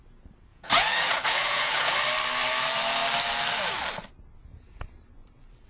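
Cordless drill-driver backing out a woofer mounting screw: the motor starts suddenly about half a second in, runs steadily for about three seconds, then slows with a falling pitch and stops. A single click follows shortly after.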